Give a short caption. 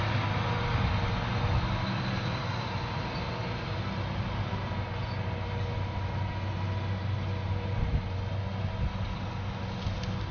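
John Deere 8245R tractor's diesel engine running steadily as it drives past towing a Case IH chisel plow.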